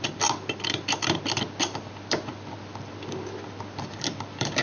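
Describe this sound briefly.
Steel lock pick and tensioning tool clicking and scraping irregularly against the levers inside a Krishna Special 7-lever brass padlock, as the levers are lifted one by one under tension. The clicks come in uneven clusters, over a faint steady hum.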